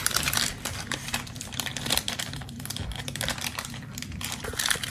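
Foil blind-bag packet crinkling and crackling in a child's hands as she works it open, with a run of small, irregular crackles.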